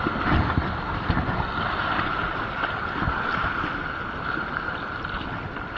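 Shallow seawater splashing and sloshing close to the microphone, over steady wind noise on the microphone.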